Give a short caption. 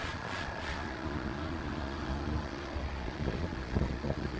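A moving vehicle's engine and road noise, steady and rumbling low, with a couple of brief louder surges.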